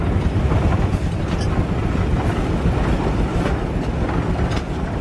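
Steam traction engine driving slowly forward under its own power. Its engine and gearing run steadily, with a few scattered clanks.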